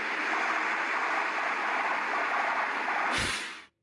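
Steady road-traffic noise, a continuous hiss of passing vehicles. It ends with a short thump near the end.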